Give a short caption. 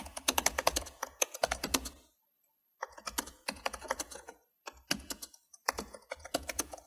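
Typing on a keyboard.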